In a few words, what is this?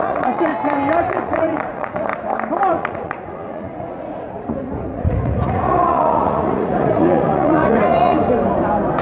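fencing foils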